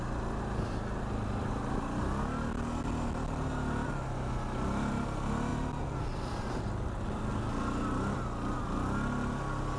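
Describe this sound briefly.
CFMoto 625 ATV's single-cylinder four-stroke engine running under way through snow, its note stepping up and down with the throttle.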